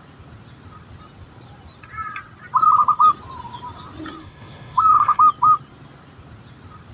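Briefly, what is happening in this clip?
Zebra dove (perkutut) cooing.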